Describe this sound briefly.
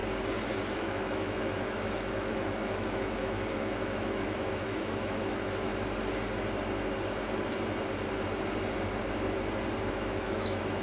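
Steady mechanical hum with a few fixed tones, like a fan or similar machine running.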